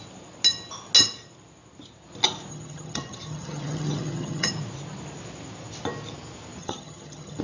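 Two metal spoons clinking against a glass mixing bowl as sliced onions and spices are tossed together: about eight sharp, irregular clinks, some ringing briefly.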